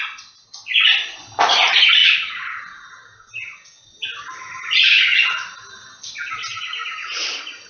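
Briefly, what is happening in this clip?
Budgerigars chirping.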